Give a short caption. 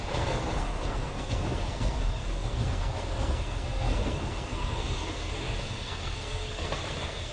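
Alex regional train running along the track: a steady low rumble of wheels on rails.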